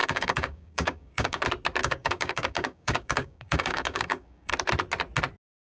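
Computer keyboard typing: rapid keystroke clicks in several quick runs with short pauses between them.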